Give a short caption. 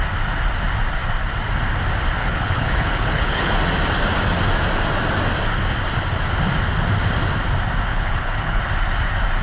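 Lugeboard wheels rumbling on rough asphalt under a loud rush of wind on the microphone, as the board runs fast downhill.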